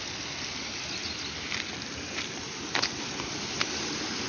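Footsteps through dry grass and twigs, with about five sharp crackles and snaps over a steady, quiet hiss.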